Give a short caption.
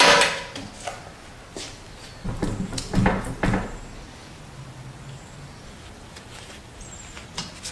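Knocks and clanks of a steel tire carrier arm being handled and fitted at the rear bumper's hinge.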